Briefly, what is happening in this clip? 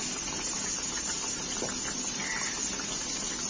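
Gujiyas sizzling as they deep-fry in desi ghee on a low flame: a steady fine crackle and bubbling of the hot ghee.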